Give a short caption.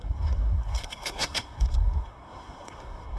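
Tactical gear being handled on a ground tarp: rustling.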